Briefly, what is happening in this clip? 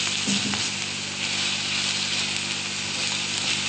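Food frying in a pan with a steady sizzle.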